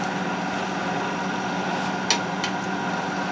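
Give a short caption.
Small 550 W wood lathe running with a steady motor hum.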